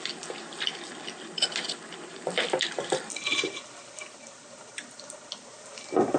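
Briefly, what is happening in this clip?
Close-up eating sounds: soft chewing.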